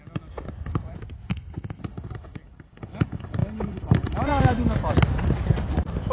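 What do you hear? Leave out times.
Soccer balls being tapped and kicked on artificial turf during a dribbling drill.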